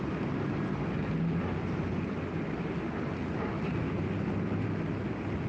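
Steady low rumble of city street traffic, with a faint low hum running under it.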